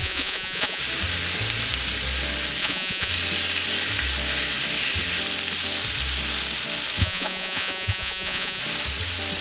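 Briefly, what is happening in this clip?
Thin slices of Hanwoo beef brisket (upjinsal) sizzling on a hot griddle pan as more slices are laid down with chopsticks: a steady frying hiss.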